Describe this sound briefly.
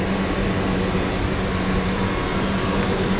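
Busy city street ambience with a steady low mechanical hum running under the general traffic noise.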